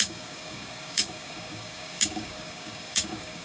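Scissors snipping through the spun hair body of a bomber fly, four sharp snips about a second apart, trimming and rounding it to shape.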